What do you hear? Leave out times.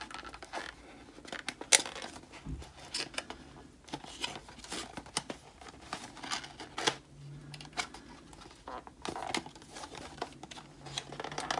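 A small cardboard box being handled and opened by hand: irregular rustling, scraping and tearing of card and seals.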